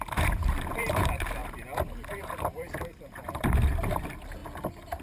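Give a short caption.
Kayak paddle strokes dipping and splashing in the water beside the hull, heard close up from the deck, with irregular knocks and slaps against the hull.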